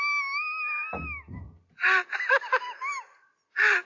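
A person laughing in a high, drawn-out squeal that wavers in pitch for about a second and a half, then breaks into short separate bursts of laughter, with a brief pause near the end before it starts again.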